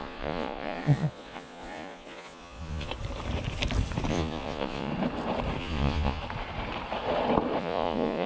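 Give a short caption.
Fezzari Wasatch Peak hardtail mountain bike rolling down a steep, loose rocky trail: a continuous rumble of tyres over gravel and rock with frequent rattles and clicks from the bike.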